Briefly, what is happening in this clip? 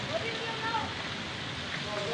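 Steady rain falling on the ground, an even hiss that runs on without a break. Faint voices come through now and then.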